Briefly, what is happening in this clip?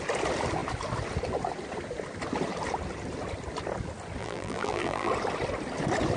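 Seawater lapping and splashing against the rocks of a seawall, swelling and fading irregularly, with wind buffeting the microphone.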